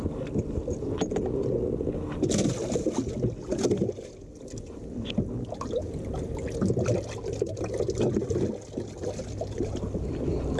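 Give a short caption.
Water sloshing and splashing in a bass boat's livewell as a caught bass is put in, with knocks from the hatch and handling over a steady low rumble of boat and wind noise.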